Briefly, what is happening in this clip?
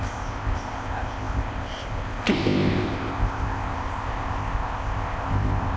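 City street traffic: a steady low rumble of passing vehicles.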